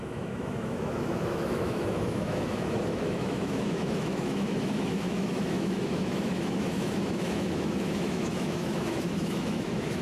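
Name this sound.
freight train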